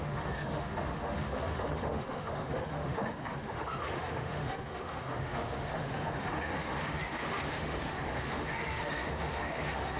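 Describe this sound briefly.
Caterpillar D6N LGP crawler dozer running and travelling: its diesel engine runs steadily under the clank and squeal of its steel tracks.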